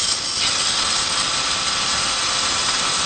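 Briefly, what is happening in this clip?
Engine coolant pouring and splashing out of a disconnected radiator hose on a 2001 Mini Cooper R50 as the cooling system drains.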